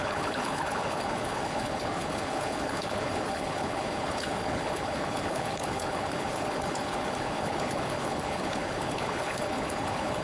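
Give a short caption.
Underwater ambience recorded with the camera submerged: a steady muffled hiss with a faint hum, broken by scattered sharp clicks and crackles.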